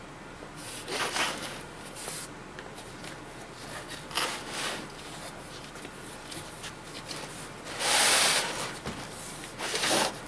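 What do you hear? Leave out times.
Long cardboard shipping box being handled and its flaps worked open: scattered scrapes and rubs of cardboard.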